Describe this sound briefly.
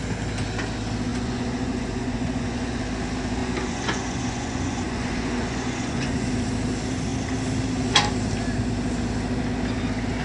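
Cat 313 tracked excavator's diesel engine running steadily under working load as it digs and loads sand.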